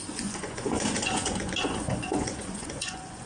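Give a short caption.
Slotted wooden spatula stirring and scraping prawn masala around a metal pot, with many small knocks and scrapes against the pot over a steady frying sizzle.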